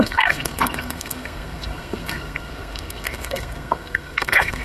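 Close-miked eating sounds: chewing a mouthful of noodles, egg and tomato, with scattered sharp clicks of metal cutlery against a ceramic plate. Drinking from a glass near the end.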